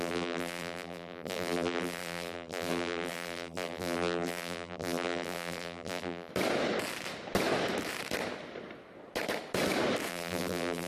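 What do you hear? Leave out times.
Lambada 100-shot, 20 mm fireworks battery firing shot after shot.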